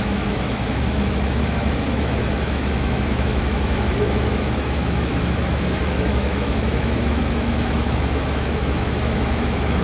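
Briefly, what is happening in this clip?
Jet airliner engines running, a steady rush of noise with a constant low rumble.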